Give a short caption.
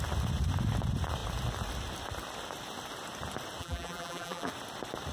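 Monsoon rain falling steadily: an even hiss with many sharp, irregular splats of single drops close by, and a low rumble here and there.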